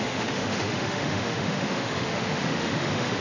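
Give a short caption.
Steady rush of a fast-flowing river, an even wash of water noise.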